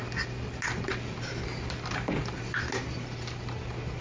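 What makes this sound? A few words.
plastic mold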